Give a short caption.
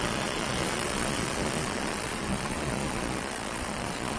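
Sea waves washing and breaking against a rocky shore ledge.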